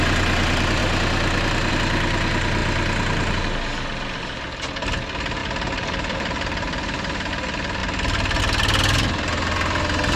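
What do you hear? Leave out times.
TAFE 7250 DI tractor's diesel engine running steadily, run for a sound check.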